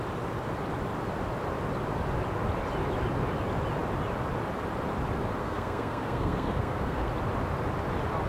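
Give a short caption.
Steady low rumbling hiss with no distinct events standing out.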